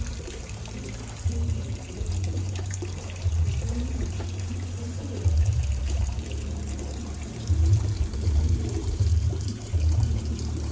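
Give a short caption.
Tap water running steadily into a plastic tub, a continuous splashing hiss.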